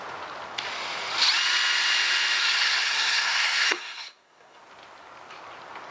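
DeWalt cordless drill boring into a wooden board: the motor runs at a steady high speed for about two and a half seconds, starting about a second in and stopping abruptly.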